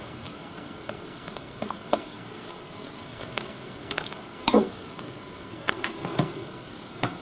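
Small plastic spoon stirring a thick, wet paste in a ceramic plate: scattered light clicks and scrapes against the plate, the loudest about four and a half seconds in.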